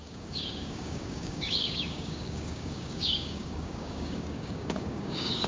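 Birds chirping, four short calls a few seconds apart, over a steady low outdoor ambience.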